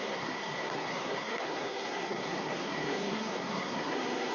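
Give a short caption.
Steady room noise: an even whooshing hiss with a faint high whine, broken by a few soft clicks.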